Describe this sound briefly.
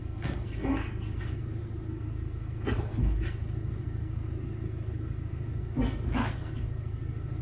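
Small dog giving short, gruff play growls and grunts while wrestling with a cat, a dozen or so brief sounds spread through, over a steady low hum.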